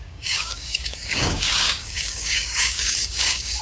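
Intermittent rustling and scraping noises.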